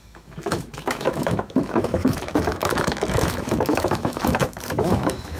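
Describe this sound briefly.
Clear plastic blister packaging of a toy figure being handled.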